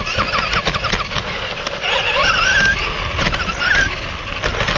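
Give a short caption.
RC car driving on a dirt track, heard from a camera mounted on the car: its motor whines up and down in pitch with the throttle over a constant rush of tyre and chassis noise.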